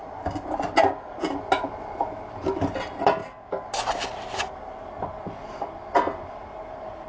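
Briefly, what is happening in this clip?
Hand tools clinking and knocking on a sheet-metal battery box tray as a screwdriver and open-end wrench loosen a bolt and small parts are handled, in many short, sharp clicks.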